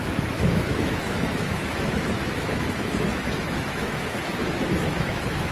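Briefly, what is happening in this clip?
Steady rain hissing, with a low rumble of thunder swelling and fading underneath.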